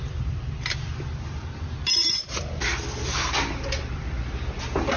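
A sharp metallic clink about two seconds in, then metal rattling and scraping as a long-handled steel floor jack is pulled across a concrete floor, over a steady low hum.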